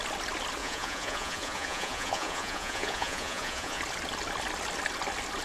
Narkūnai, Lithuania, winter sreamlet
streamlet at the sacred mound